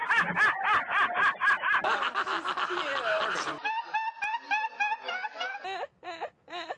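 Hearty human laughter: a fast run of ha-ha bursts, then a different laugh taking over after about four seconds, broken by two brief gaps near the end.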